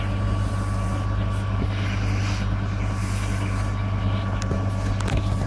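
Steady low electrical hum of aquarium equipment, with one sharp knock near the end.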